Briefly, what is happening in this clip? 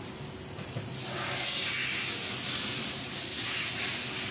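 Fluid draining in a steady hissing, splashing stream from an open drain-plug hole under a Ford 3.5 L engine.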